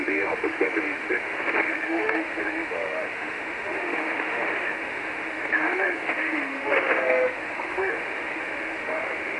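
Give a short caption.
A voice heard over single-sideband on the 40-metre amateur band through a transceiver's speaker: thin, telephone-narrow speech over a steady hiss of band noise.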